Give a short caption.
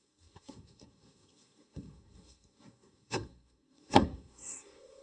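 Hands handling spun laundry in a front-loading washing machine's drum: scattered rubbing and light knocks of cloth and fingers against the drum and rubber door seal.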